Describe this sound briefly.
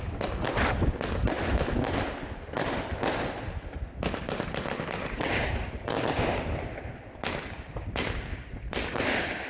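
Consumer firework cake firing a long rapid volley: shot after shot of launch thumps and aerial bursts. In the later part the shots run together with a dense hissing crackle of bursting stars.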